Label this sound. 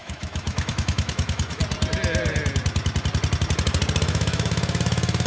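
engine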